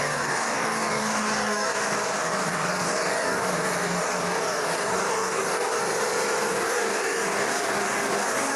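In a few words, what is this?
truck engine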